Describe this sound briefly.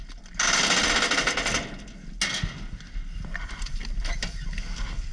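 Scattered knocks and clanks.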